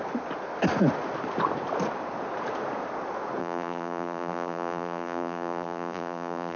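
Steady rush of a shallow river flowing along a gravel bank, with one short vocal grunt about a second in.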